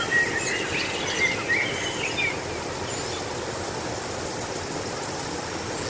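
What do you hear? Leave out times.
Birdsong over a steady outdoor background hiss.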